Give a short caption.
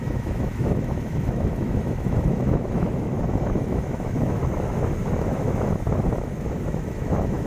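A motorbike running at steady cruising speed, with wind buffeting the microphone.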